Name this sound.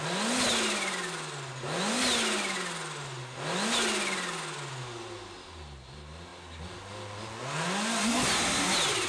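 car engine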